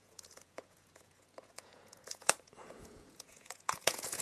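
A metal Blu-ray steelbook being handled and turned over in the hands: scattered light clicks and taps, then a denser rustle near the end.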